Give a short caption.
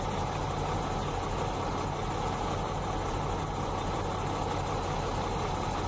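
Heavy machine's diesel engine idling steadily with a low, even hum.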